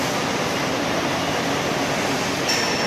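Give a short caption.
Steady mechanical running noise of a battery-powered coil-handling trolley driving and tilting a steel coil.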